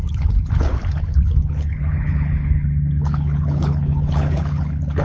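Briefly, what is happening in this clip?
Water splashing and swishing in repeated, uneven strokes over a steady low hum.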